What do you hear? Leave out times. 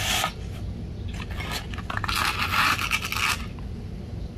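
Handling noise.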